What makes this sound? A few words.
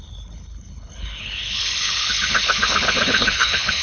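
insects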